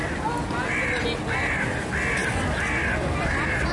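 A gull calling: a series of five harsh notes about two-thirds of a second apart, starting about a second in.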